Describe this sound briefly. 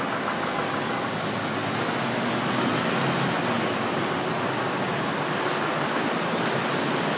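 Street traffic: a steady wash of passing cars on a city road.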